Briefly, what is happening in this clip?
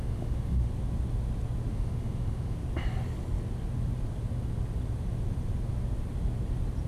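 Steady low machine hum.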